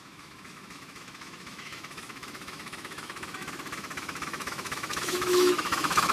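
Auburn Valley No. 401, a 7.5-inch gauge live-steam locomotive built by Little Engines, approaching with rapid exhaust beats and running-gear clatter that grow steadily louder. About five seconds in comes a short, loud two-note whistle blast.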